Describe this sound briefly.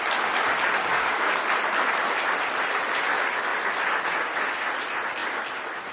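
Audience applauding.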